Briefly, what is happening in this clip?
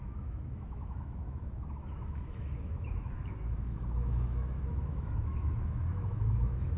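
Birds chirping and calling in the trees, with many short high chirps and some quick repeated trills, over a steady low rumble.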